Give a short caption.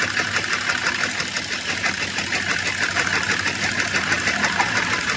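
Metal lathe running steadily.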